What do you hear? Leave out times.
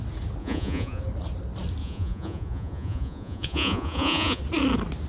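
Pomeranian puppies play-fighting.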